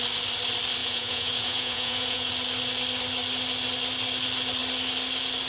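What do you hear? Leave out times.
Personal bullet-style blender motor running with coffee, sugar, water and ice cubes in the cup, switched on by pressing the cup down.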